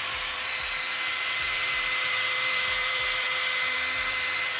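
Handheld hair dryer running steadily, a whine over a rush of air, blowing on freshly applied lace-wig glue at the hairline to dry it until it turns sticky.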